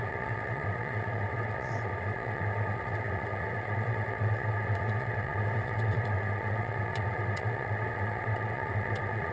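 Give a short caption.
Airliner's engines droning steadily in flight, heard from inside the cabin: a low hum with several constant higher tones over it.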